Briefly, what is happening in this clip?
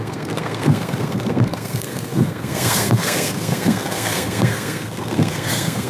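Steady hum of an idling vehicle.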